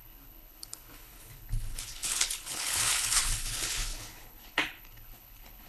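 A stack of trading cards being sorted by hand: cards sliding and rubbing against each other in a soft rustle that swells in the middle, with a few light clicks as cards are pulled apart.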